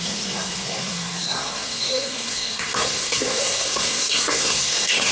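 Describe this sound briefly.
Carrot and green pepper pieces sizzling in hot oil in an aluminium pot.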